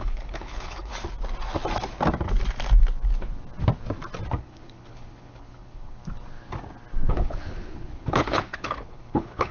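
Gloved hands opening a cardboard trading-card hobby box and handling its foil-wrapped card packs: irregular bursts of handling noise, with a quieter stretch midway.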